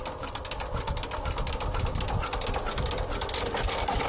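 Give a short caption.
Single-cylinder diesel engine of a two-wheel power tiller being cranked.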